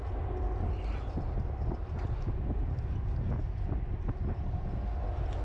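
Strong wind buffeting the microphone as a steady low rumble, with scattered small clicks and rustles over it.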